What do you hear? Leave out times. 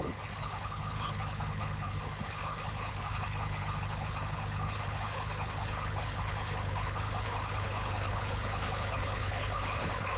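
Diesel engine of heavy earthmoving machinery running steadily, with a few short knocks.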